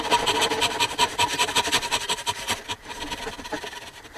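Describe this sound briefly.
Japanese hand saw cutting through softwood timber in steady back-and-forth strokes, the rasping coming in several runs with lighter stretches between.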